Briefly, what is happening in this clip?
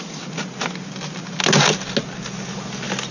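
Footsteps crunching in snow and handling noises around plastic-foam beehives: irregular short crunches and scrapes.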